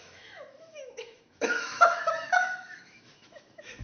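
A person laughing in a burst about one and a half seconds in, after a few faint, short vocal sounds.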